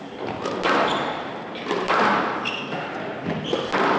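Squash rally: the rubber ball cracking off racquets and walls, with three loud sharp hits roughly a second or two apart and smaller knocks and short squeaks between.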